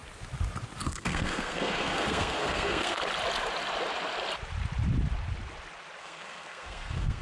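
Flowing creek water, with one sharp knock about a second in. The water sound cuts off suddenly a little past the middle, leaving a few low rumbles.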